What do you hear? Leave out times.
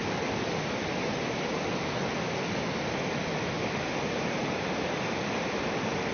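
River in high flow rushing over rocky rapids: a loud, steady rush of white water that does not let up.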